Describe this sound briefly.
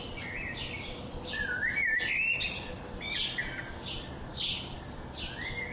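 Small birds chirping and twittering faintly.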